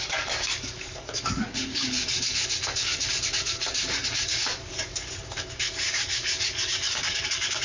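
Fine 1000-grit sandpaper rubbed by hand over the plastic body of a 1/25-scale model car kit in quick, even back-and-forth strokes, with a short pause about four and a half seconds in. The body is being smoothed for its primer coat.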